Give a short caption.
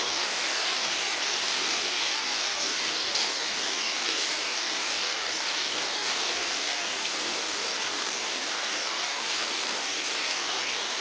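Heavy rain pouring steadily onto river water, boat roofs and leaves: a dense, even hiss.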